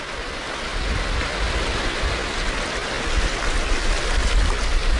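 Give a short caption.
A steady rushing noise, like running water.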